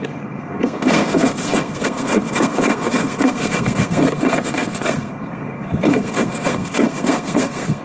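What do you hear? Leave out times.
Stiff-bristled push broom scrubbing wet, soapy denim jeans laid on a flat panel, in quick back-and-forth strokes.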